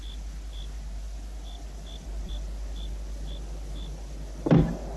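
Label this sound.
cricket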